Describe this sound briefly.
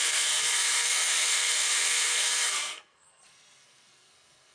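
Ryobi 18V One+ cordless pole saw's motor and chain running free, not cutting: a click.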